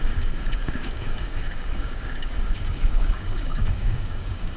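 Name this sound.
fishing reel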